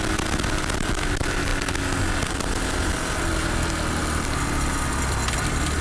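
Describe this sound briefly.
Redcat CT70-clone mini bike's small single-cylinder four-stroke engine running under way.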